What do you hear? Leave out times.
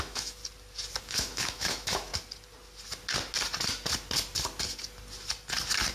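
A tarot deck being shuffled by hand.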